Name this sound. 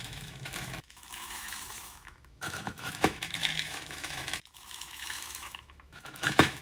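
wax beads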